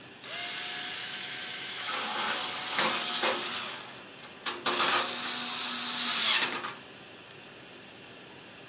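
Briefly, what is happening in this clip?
Replacement fluorescent-light ballast and its wires being handled.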